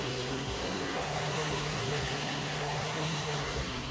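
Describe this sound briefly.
Small gasoline engine of a one-man post hole auger running hard as it bores into the soil, its pitch wavering up and down under load.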